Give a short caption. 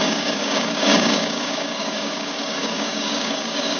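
Boxford lathe running with a turning tool cutting a diameter on a small spinning workpiece: a steady machine hum with the noise of the cut.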